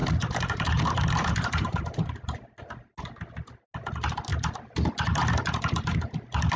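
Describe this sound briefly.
Rapid typing on a computer keyboard: quick runs of key clicks in bursts.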